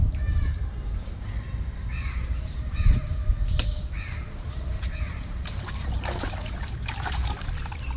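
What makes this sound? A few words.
water splashing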